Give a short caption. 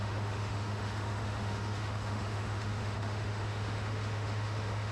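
International 1256's turbocharged diesel six running steadily while it drives a New Holland flail tank spreader flinging manure.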